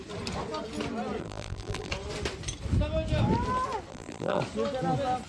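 Several rescue workers' voices calling out and talking over one another, with scattered knocks and rustling from handling. One voice rises in a call about three seconds in.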